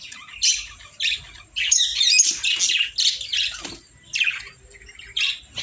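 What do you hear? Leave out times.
A group of caged budgerigars chattering and chirping, several birds calling over one another without a break.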